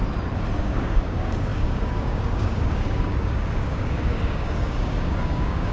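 Indoor shopping-mall atrium ambience: a steady low rumble with faint, indistinct voices in the background.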